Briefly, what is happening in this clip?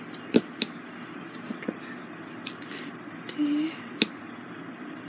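Small sharp clicks and taps of a diamond painting drill pen picking up resin drills and pressing them onto the canvas, several in irregular succession, over a steady background hiss.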